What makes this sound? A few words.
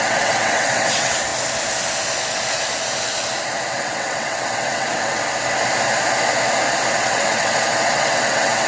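electric duster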